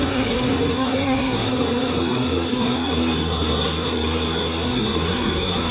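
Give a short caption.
Quadcopter's electric motors and propellers, heard from on board the craft: a loud, steady buzzing whine.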